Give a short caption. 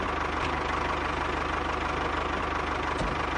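Tractor engine sound running steadily at idle.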